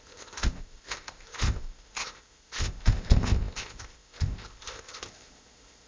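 A loud, irregular run of sharp clicks and knocks mixed with dull thumps, coming in quick clusters and stopping near the end.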